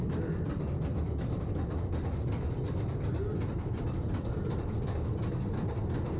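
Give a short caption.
Ore-car train of a dark-ride mine coaster rolling along its track, heard from aboard: a loud, steady rumble.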